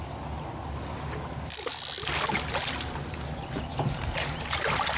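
Water splashing at the surface beside the boat, starting suddenly about two seconds in and going on in irregular splashes: a hooked fish thrashing as it is brought up to the boat.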